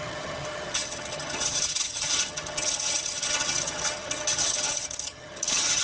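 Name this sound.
welding arc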